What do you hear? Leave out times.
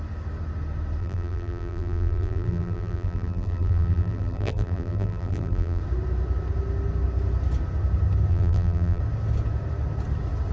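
Mitsubishi Fuso Aero Ace bus under way, heard from inside: its diesel engine and road noise make a steady low rumble.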